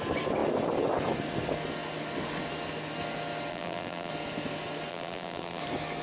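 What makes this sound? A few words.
crane engine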